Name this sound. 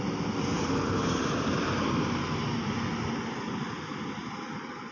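bus engine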